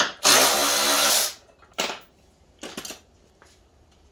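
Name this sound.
power tool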